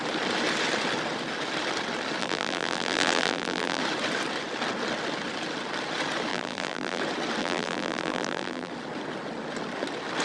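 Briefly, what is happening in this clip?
Heavy rain and strong gusting wind of a storm.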